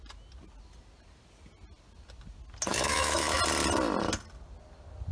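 Husqvarna 236 two-stroke chainsaw given a pull on its recoil starter on its first start attempt with a replacement carburettor. A loud burst begins about two and a half seconds in, lasts about a second and a half, and dies away with a falling pitch.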